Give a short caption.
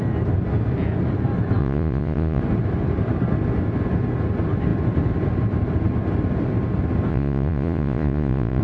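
Steady drone of a jet airliner's engines and airflow heard inside the cabin while the plane taxis, with a faint steady whine over it.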